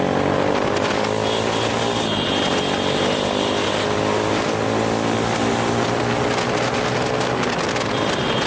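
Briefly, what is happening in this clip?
Motorcycle engine running hard while riding, its pitch climbing as it accelerates and dropping back at gear changes and throttle lifts.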